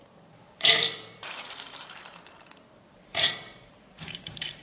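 Soaked green gram (mung beans) tipped from a steel bowl into a steel mixer-grinder jar, clattering against the metal in two loud spills, about a second in and about three and a half seconds in, with a few lighter clinks near the end.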